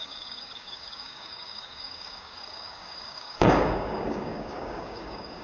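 A single loud firework bang about three and a half seconds in, its echo rolling away over the next two seconds. Faint steady chirring of crickets runs underneath.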